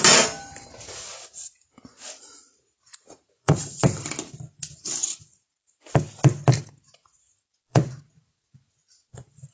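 Rustling handling noise and clatter, then a series of sharp knocks and thuds, about six, as a small frying pan is moved and set down on a glass ceramic hob.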